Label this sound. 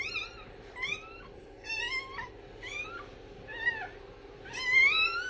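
puppy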